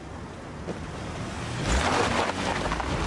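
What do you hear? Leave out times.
Black BMW 3 Series saloon pulling away across a sandy, gritty lot.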